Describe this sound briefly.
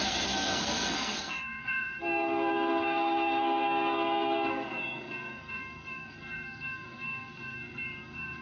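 Freight train locomotive air horn blowing several blasts, long and short, at a grade crossing.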